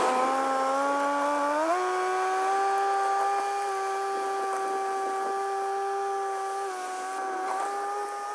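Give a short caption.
Yanmar F195 compact tractor's diesel engine running with its rotary tiller working.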